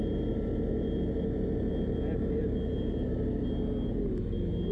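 An engine running steadily close by, giving a constant low rumble, while a truck's reversing alarm beeps about once a second in the background.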